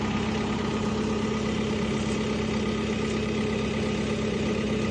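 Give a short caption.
JCB 505-20 telehandler's diesel engine idling steadily, with a few faint clicks over the hum.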